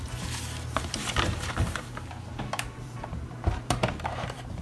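Scattered light clicks, taps and soft knocks of craft supplies being handled on a cutting mat, with a few sharper knocks as a plastic die-cutting machine is set in place.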